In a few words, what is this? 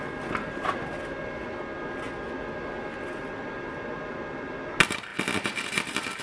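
welder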